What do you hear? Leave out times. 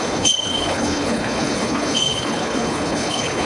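Long metro-station escalator running while being ridden.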